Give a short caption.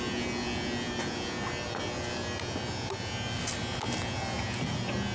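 Steady electrical hum with scattered sharp clicks and taps.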